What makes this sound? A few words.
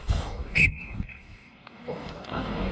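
whistle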